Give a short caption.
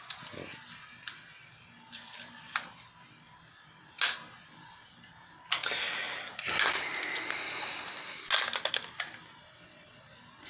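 Handling noises from a paper case being worked on: a few sharp clicks and knocks at irregular intervals.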